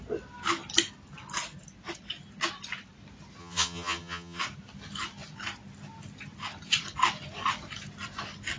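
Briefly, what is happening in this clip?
Close-miked mouth sounds of someone eating by hand.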